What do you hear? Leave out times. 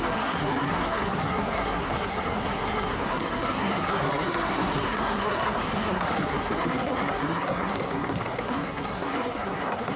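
Steady rain mixed with the rumble of city traffic.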